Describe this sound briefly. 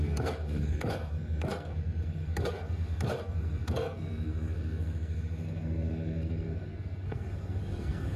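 An engine running steadily with a low hum.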